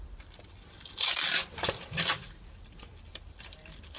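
An 80-grit hook-and-loop sanding disc being fitted to a sander's pad: a short noisy burst about a second in, then two briefer ones.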